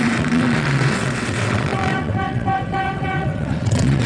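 A large cruiser motorcycle's engine running as it rolls past, then a vehicle horn tooting a quick series of short beeps. Near the end a louder surge of engine noise.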